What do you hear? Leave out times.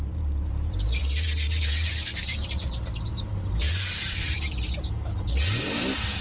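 Jeep Cherokee XJ engine running low as it crawls over rock, with two long high-pitched squealing scrapes.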